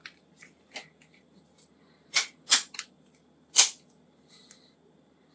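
Thin plastic phone case being fitted onto a Samsung Galaxy S23 Ultra: a string of light clicks and ticks, with three sharper snaps about two to three and a half seconds in.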